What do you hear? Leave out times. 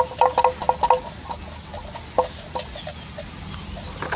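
Water buffalo grazing, tearing and cropping dry grass in short runs of quick, crisp rips.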